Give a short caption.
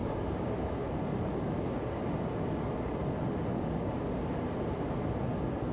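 Steady cockpit noise of a Cessna 208 Caravan on final approach: the single Pratt & Whitney PT6A turboprop and its propeller running, with airflow over the airframe, heard from inside the cabin.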